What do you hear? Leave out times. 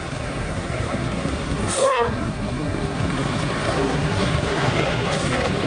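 Brill railcar and its trailer carriages passing close by.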